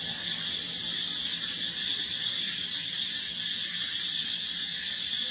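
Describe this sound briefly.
Steady high-pitched drone of insects, unbroken and even, with no calls from the monkeys standing out.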